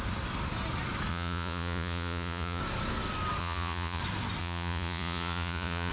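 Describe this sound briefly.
Motor scooters and other vehicles running in a busy market street: a steady engine and traffic rumble.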